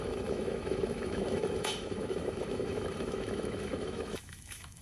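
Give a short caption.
Electric kettle rumbling at the boil.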